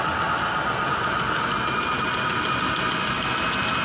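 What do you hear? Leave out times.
N scale model trains running.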